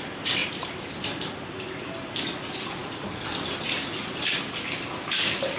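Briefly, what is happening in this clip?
Water poured from a mug over long hair, streaming and splashing onto the floor in a series of short splashes, as the hair is rinsed.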